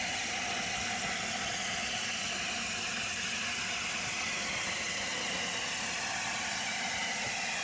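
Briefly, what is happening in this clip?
LNER A4 Pacific steam locomotive No. 4464 Bittern running into a station with its train, a steady hiss of steam and wheels on the rails.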